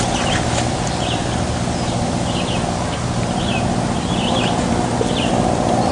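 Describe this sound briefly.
Birds singing: short, faint high chirps repeating over a steady low background hum.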